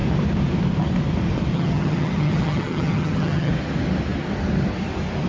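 Wind rumbling on the microphone: a steady low noise with no clear separate sounds.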